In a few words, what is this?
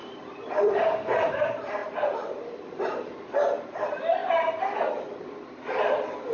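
dog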